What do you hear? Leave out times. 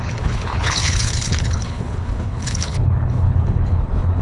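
A steady low rumble.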